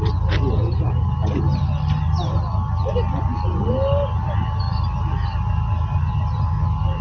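Open-air ambience: a steady low wind rumble on the microphone, a constant high thin whine, and several short bird calls, among them dove-like coos, the clearest about four seconds in.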